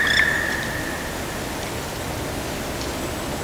Vyžuonos, Lithuania, black woodpecker
the clearings...lonely black woodpecker